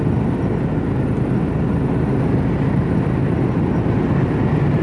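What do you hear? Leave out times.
Steady engine and road noise inside the cab of an HGV container truck on the move, with a faint high whine.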